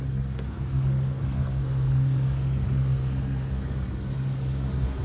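Center-console boat's outboard engines running steadily underway, a low drone over the rush of water along the hull.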